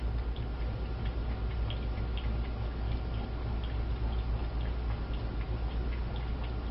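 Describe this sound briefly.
A skunk lapping water from a bowl.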